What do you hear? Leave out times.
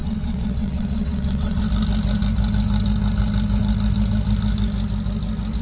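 Land Rover ambulance engine, currently running on LPG, idling steadily.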